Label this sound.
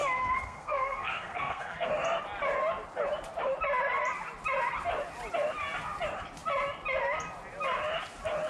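beagle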